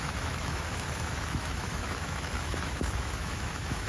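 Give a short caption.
Steady patter of falling water, with a few faint clicks.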